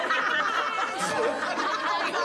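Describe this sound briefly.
A group of women laughing and giggling together, several voices overlapping with some chatter mixed in.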